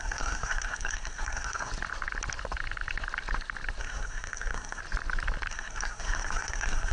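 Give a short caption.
Mountain bike rolling over a loose gravel dirt track.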